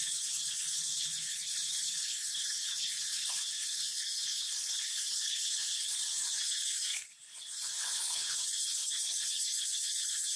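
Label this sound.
insects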